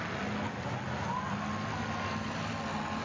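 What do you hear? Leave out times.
Several demolition derby car engines running and revving together, their pitches rising and falling over one another as the cars manoeuvre.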